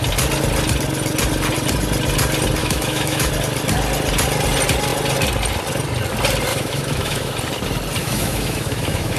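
Motorcycle engine running steadily under a payong-payong motorcycle taxi on the move, with road and wind noise over it.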